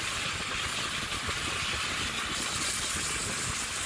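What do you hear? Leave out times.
Metal lathe running with a tie rod end spinning in its chuck while emery cloth is held against it to polish the part, making a steady hiss.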